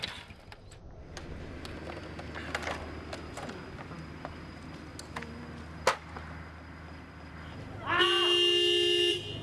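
Car horn sounded once, a single held toot of just over a second, then a car engine running low and steady.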